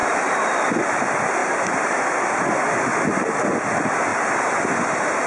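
A steady, even rushing noise, like running water or wind, with no clear pitch or rhythm.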